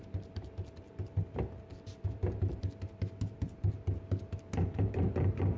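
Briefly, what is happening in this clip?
A hand patting and rubbing dry seasoning into raw steaks on a plate.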